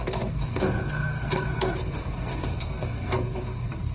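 Hand screwdriver driving mounting screws into a circuit board: irregular small clicks and ticks, with a short faint squeak about a second in.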